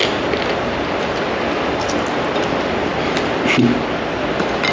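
A few short, sharp cracks and crackles of grilled blue crab shell being broken apart and eaten, over steady background noise.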